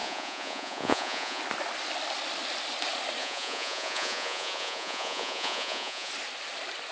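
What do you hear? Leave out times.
Grillagh River in spate, rushing steadily over its rocky bed, swollen after a big flood and starting to settle.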